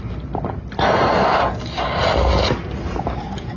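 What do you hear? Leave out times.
Eating noises: noodles slurped off chopsticks in short bursts.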